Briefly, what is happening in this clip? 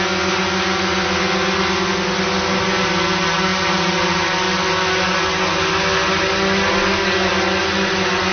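DJI Mavic 2 Zoom quadcopter hovering, its propellers giving a steady hum of several held tones over a rush of air, about 75–76 dB on a noise meter.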